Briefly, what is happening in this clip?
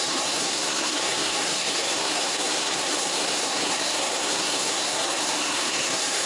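An air compressor runs steadily alongside the hiss of a gravity-feed spray gun spraying paint onto a motorcycle frame.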